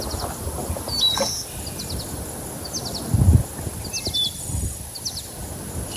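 Small birds chirping in quick little runs of high notes every second or so, over a low outdoor rumble. A dull low thump about three seconds in is the loudest moment.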